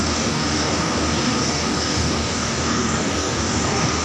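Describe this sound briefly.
Large lathe running steadily, turning a heavy cylindrical die in its four-jaw chuck: an even machine hum with a steady high whine.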